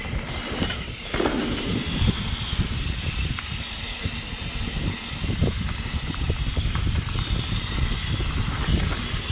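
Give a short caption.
Riding noise from a mountain bike on a dirt trail: wind rushing over the handlebar-mounted microphone and tyres rolling over dirt, with many small rattles and clicks from the bike.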